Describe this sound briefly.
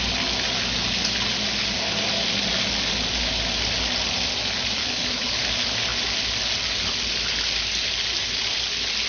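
Sun-dried red tilapia deep-frying in a pan of hot oil, the oil bubbling around the fish in a steady sizzle.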